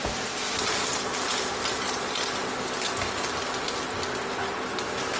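A slice of French toast sizzling in a hot non-stick frying pan, with small scattered crackles and pops, as it is turned with a plastic spatula.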